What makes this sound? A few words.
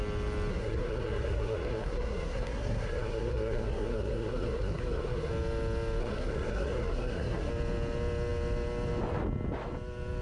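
moped engine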